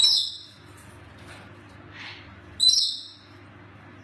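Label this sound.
parrot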